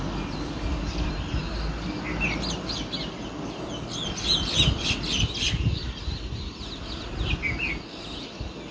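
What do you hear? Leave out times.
Sparrows chirping in scattered bursts of quick, high chirps.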